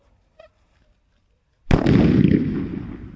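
Medium-size sutli bomb (twine-wrapped firecracker) exploding: one sudden loud bang about one and a half seconds in, followed by a rumbling echo that fades over the next two seconds.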